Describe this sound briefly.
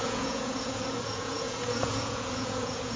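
Honeybees buzzing as they fly around an opened top-bar hive.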